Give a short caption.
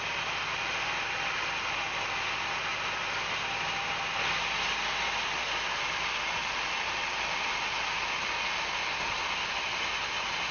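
A 36-inch band sawmill's blade cutting lengthwise through a large mahogany log, with the machine running. The sound is a steady, loud, mostly high-pitched sawing noise that carries on without a break.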